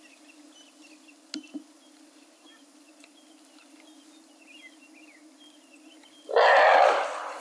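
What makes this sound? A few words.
elephant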